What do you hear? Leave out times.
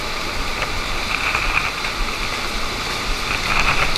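Sea water washing and sloshing close by.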